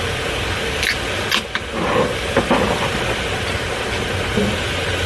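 Beer can being opened: the pull tab clicks, then cracks open with a sharp pop about a second in, followed by a few light knocks, over a steady hiss.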